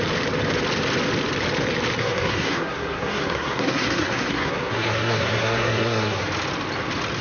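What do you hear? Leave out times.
Engine and road noise heard from inside a moving car, loud and steady, with the engine note shifting in pitch a few times.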